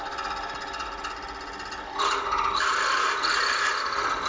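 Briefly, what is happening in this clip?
Esteem M1TR turret milling machine drilling a metal workpiece: the spindle runs with steady tones while the drill bit cuts with a scraping squeal.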